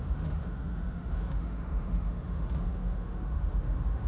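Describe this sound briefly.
A 4WD driving on a rough dirt road, heard from inside the cabin: a steady low rumble of engine and tyres, with scattered rattles and knocks from the bumpy track.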